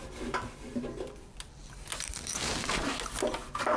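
A wipe being rubbed over the inside walls of a microwave oven, with a scratchy rubbing stretch about two seconds in and light knocks and clicks of the hand against the oven cavity, one sharp click about three seconds in.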